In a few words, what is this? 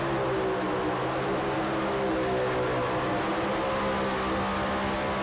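pulling tractor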